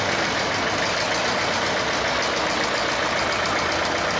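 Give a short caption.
SAME Centauro 60 tractor's diesel engine running steadily.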